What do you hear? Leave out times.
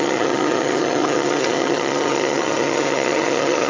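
Motor-driven apple grinder for a homemade cider press running steadily with a mechanical hum. The sound breaks off for an instant at a cut.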